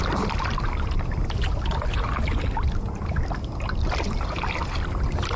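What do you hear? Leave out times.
Kayak paddle strokes in lake water.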